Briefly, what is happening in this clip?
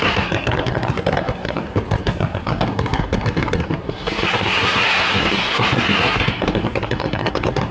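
Professional fireworks display: rapid, continuous strings of bangs and reports.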